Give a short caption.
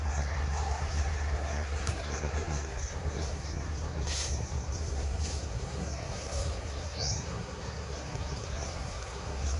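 Outdoor ambience with birds calling, among them a short rising chirp and, later, a quick run of repeated short calls, over a low steady rumble with scattered sharp clicks.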